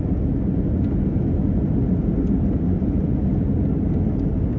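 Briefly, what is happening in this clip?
Steady low rumble inside the cabin of an Airbus A321neo climbing after takeoff: its Pratt & Whitney PW1100G geared turbofan engines at climb power, together with the rush of air past the fuselage.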